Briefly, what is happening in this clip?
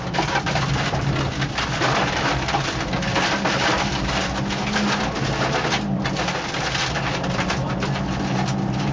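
Inside a Peugeot 205 1.9 rally car at speed: the four-cylinder engine runs hard at fairly steady revs. Over it comes a constant clatter of gravel and stones hitting the underbody.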